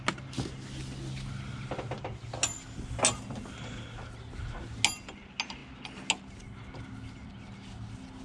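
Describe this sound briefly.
Metal tie-down strap hooks clinking and knocking against ATV handlebars and frames as the straps are hooked up and worked, a few of the clinks ringing brightly, over a steady low hum.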